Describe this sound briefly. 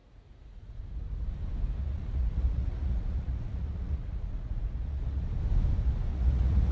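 Wind gusting against the nest camera's microphone.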